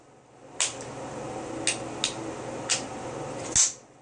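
Metallic clicks of an M4-type AR rifle's trigger group and action being worked during a post-cleaning function check. Five sharp single clicks, spaced unevenly, the last and loudest near the end with a dull thud under it.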